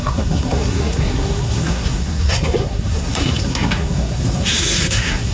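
Dramatic sound-design ambience: a heavy low rumble with scattered mechanical clanks, clicks and creaks, and a short hiss about five seconds in.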